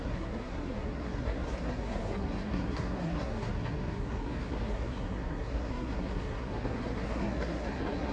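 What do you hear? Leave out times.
Freight train rolling past on the rails, a steady loud noise of wheels and cars with a strong low end that holds without a break.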